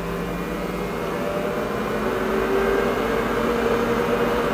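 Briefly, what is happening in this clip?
The HP Compaq dc7800 USDT's cooling fan whirs faintly and speeds up in steps as its idle speed is raised in the BIOS. Its hum rises in pitch and grows louder.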